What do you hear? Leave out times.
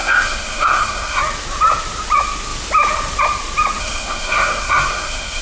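Hunting dogs baying on a wild boar.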